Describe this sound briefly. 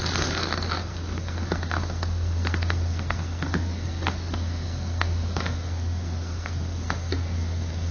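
Handling noise from a hand-held camera.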